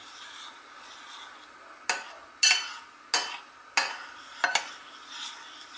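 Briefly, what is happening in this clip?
Metal spoon stirring a thick custard of milk, egg yolk and sugar in a glass bowl: soft scraping with a dozen or so sharp clinks of the spoon against the glass, coming in clusters. The custard is being stirred as it cools so that no skin forms.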